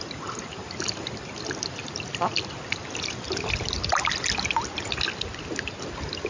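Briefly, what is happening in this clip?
Shallow water splashing and trickling faintly.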